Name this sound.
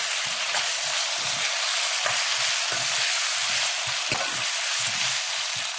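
dough kneading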